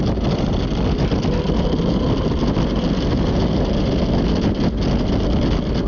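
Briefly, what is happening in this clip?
Steady, loud outdoor street noise: a constant low rushing.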